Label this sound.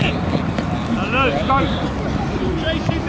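shouting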